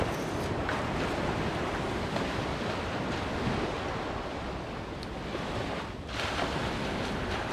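Surf breaking on a sandy beach with wind buffeting the microphone, a steady rushing noise with a heavy low rumble that eases briefly a little after six seconds in.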